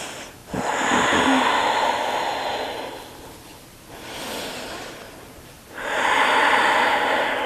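A woman's slow, deep breathing: four long audible breaths of one to three seconds each, the second and fourth louder, taken while holding a yoga shoulder stretch.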